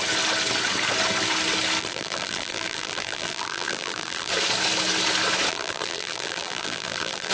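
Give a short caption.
Spring water running from a metal spout and splashing steadily onto wet paving stones and a drain grate.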